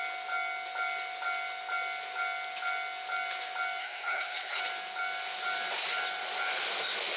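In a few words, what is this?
crossing bell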